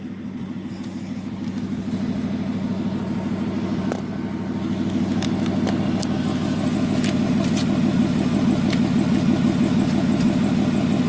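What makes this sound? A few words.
car exhaust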